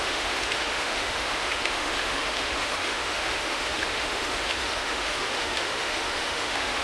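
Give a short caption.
Steady rain: an even hiss with scattered small drop ticks.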